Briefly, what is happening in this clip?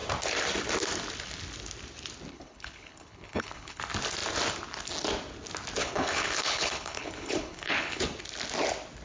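Hands squeezing, stretching and pulling apart a large lump of glittery red slime with sequins mixed in. It gives irregular bouts of sticky crackling and tearing, with short pauses between.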